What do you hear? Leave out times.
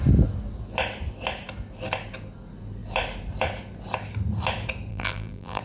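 Kitchen knife slicing peeled ginger thin on a wooden cutting board.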